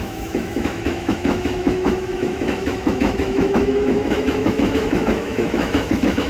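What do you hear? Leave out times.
Kintetsu Ise-Shima Liner express train pulling out of the station: its traction motors whine steadily higher in pitch as it gathers speed, and its wheels clack over the rail joints.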